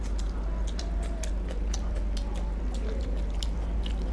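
Close-miked chewing and wet mouth sounds of people eating rice and curry by hand, with many short crisp clicks and smacks. A steady low hum runs underneath.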